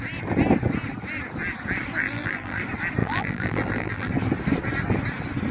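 A large flock of domestic ducks quacking, many short nasal calls overlapping in a constant chatter.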